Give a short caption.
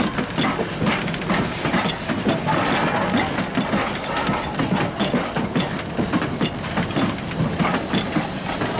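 Steam locomotives rolling slowly past on the track, their wheels clicking steadily over the rails.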